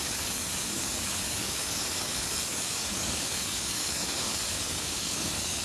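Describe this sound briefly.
Sandblasting nozzle blasting abrasive onto a granite kerb, a steady hiss without a break, giving the stone its sandblasted finish.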